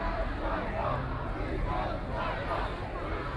淡水區, New Taipei City - Holiday
A lot of tourists, Protest crowd walking through
Please turn up the volume a little. Binaural recordings, Sony PCM D100+ Soundman OKM II